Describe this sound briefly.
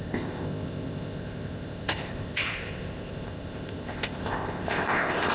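Snooker balls clicking.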